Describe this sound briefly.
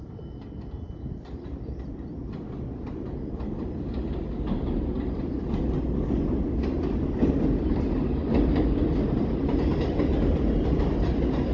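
An R142 subway train pulling into an elevated station.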